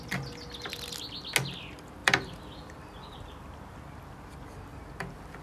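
Several sharp clicks and knocks as a plastic spring clamp and a garden hose are set on the rim of a glass aquarium, two of them loudest about one and a half seconds in. A bird gives a quick run of high chirps about half a second in.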